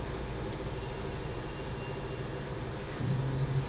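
Steady low background hum with faint steady tones, and a brief low tone rising out of it shortly before the end.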